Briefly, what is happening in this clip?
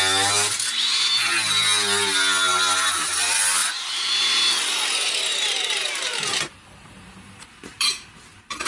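Sheet steel and a steel strip being handled on a workbench, with a few sharp clanks and brief scrapes.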